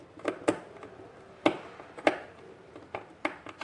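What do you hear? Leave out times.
Hands handling a wire, screwdriver and small electrical parts on a tabletop: a string of irregular clicks and light knocks, about a dozen.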